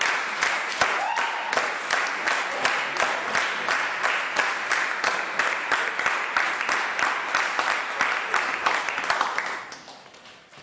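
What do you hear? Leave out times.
Audience applauding in a hall, many hands clapping with the claps falling into a fairly even rhythm.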